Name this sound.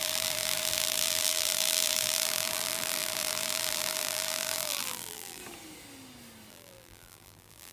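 balloon pump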